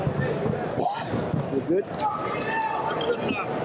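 Busy indoor arena hubbub: many voices talking at once, with scattered thuds and short squeaks from shoes on the wrestling mats, and a sharp knock about a second in.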